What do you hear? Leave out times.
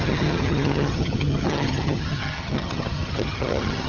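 Wind buffeting a chest-mounted action camera's microphone, mixed with the rumble and rattle of a mountain bike rolling fast over dry dirt singletrack.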